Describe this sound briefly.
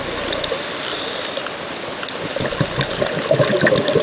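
Underwater water noise picked up by a camera filming on a coral reef: a steady gurgling, crackling wash, with short higher hissing spells now and then.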